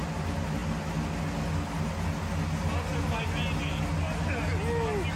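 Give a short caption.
A supercharged Cadillac CTS-V drift car's engine idling steadily while its cooling system is bled of trapped air through a coolant funnel, to cure a cooling problem. Voices talk in the background now and then.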